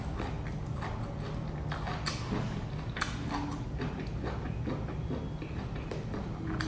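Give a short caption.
Close-up eating sounds of a fried pastry: scattered crisp crunches and clicks of biting and chewing over a steady low hum.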